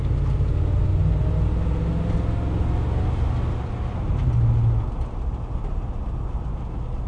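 Chevrolet big-block V8 of a 1971 Chevy pickup running as the truck drives, heard from inside the cab, with a deep steady drone that swells briefly twice, near the start and about four and a half seconds in. The engine is not yet warm.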